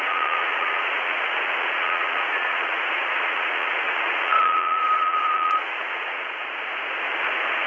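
Radtel RT-860 handheld receiving 27.555 MHz CB on upper sideband with no one talking: steady hiss of band noise through its small speaker. Short steady whistle tones come and go, with a longer one about four and a half seconds in.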